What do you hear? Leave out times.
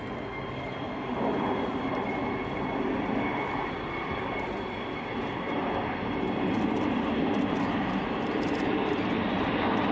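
Airbus A400M four-engined turboprop flying past.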